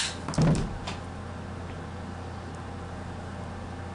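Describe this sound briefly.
Handling clatter from electrical wiring work.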